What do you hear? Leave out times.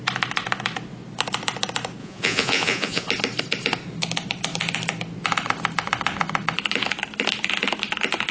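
Fast, continuous typing on a KBD67 Lite mechanical keyboard (ABS case, polycarbonate plate, no case or switch foam) fitted with JWICK black linear switches with full nylon housings. Early on the switches have only their stock factory lube; later they are lubed with Krytox 205g0 and fitted with Deskeys films.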